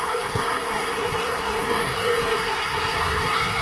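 Robart electric landing-gear retracts whining steadily as the main wheels of a large-scale model aircraft fold up into the wings; the whine drops slightly in pitch about two and a half seconds in.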